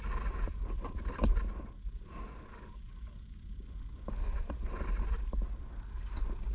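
Wind buffeting the microphone as a loud, uneven low rumble, with a few sharp clicks and knocks as fish are taken off a sabiki rig over a plastic bucket.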